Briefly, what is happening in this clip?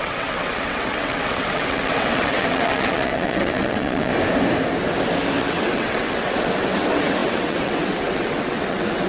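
PKP EP07 electric locomotive hauling TLK passenger coaches running into the station, its rolling noise swelling as it draws near and passes.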